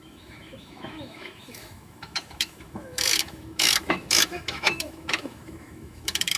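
Socket ratchet clicking in short strokes as it works a brake caliper bolt, with a quick run of clicks near the end.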